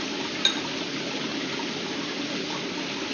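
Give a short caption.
A steady rush of running water, even and unbroken.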